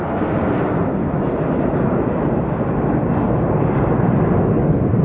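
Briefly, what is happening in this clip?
Twin jet engines of a Boeing 767 airliner on its landing rollout, making a loud, steady roar as reverse thrust blows up the runway snow.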